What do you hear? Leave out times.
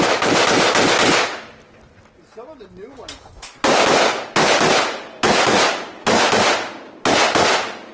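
Rifle shots at a target course. First comes a quick string of about five shots.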